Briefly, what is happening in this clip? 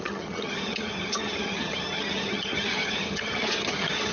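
Swarm of giant honeybees buzzing loudly around their disturbed hive.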